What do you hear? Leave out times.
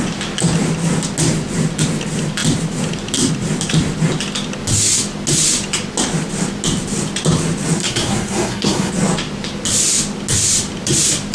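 Hand ink brayer rolling back and forth over an inked linoleum block. Each stroke gives a brief hiss with many small ticks, and the strokes come at irregular intervals.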